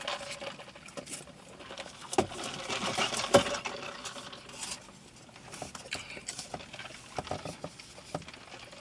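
Eating sounds from burritos being chewed and bitten: scattered small clicks and mouth noises, with a brief rustle about two to three seconds in.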